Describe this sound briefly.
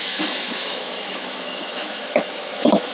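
Scattered sharp plastic clicks and knocks.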